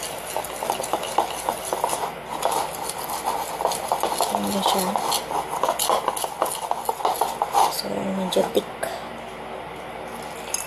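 A whisk stirring thick tempura-flour batter in a bowl just after water is added: a quick, uneven run of light clinks and scrapes against the bowl that stops about nine seconds in.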